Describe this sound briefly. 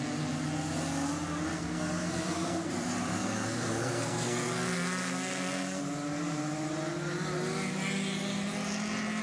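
Vintage racing sports cars accelerating hard past one after another. Their engines climb in pitch through each gear, with sudden drops at every upshift.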